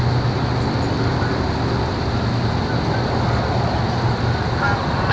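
Steady outdoor field ambience: an even high-pitched drone over a low distant rumble, with a short goose honk near the end.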